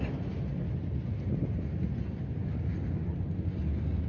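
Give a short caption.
Freight cars (tank cars and covered hoppers) rolling past close by: a steady rumble of steel wheels on rail with clickety-clack over the rail joints.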